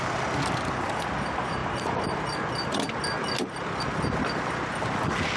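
Daewoo Nexia driver's door being opened by hand after unlocking: a few light clicks of the handle and lock, then two sharp clicks of the latch about two and a half seconds in.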